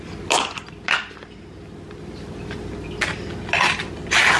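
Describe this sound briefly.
Kitchen handling sounds: a few sharp clicks and knocks as a plastic tub of spread is opened and things are set on a wooden cutting board.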